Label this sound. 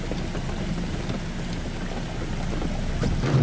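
rain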